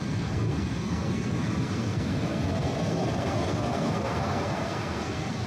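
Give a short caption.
Small surf breaking close by on a sandy beach.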